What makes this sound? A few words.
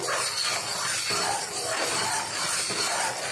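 spoon in pan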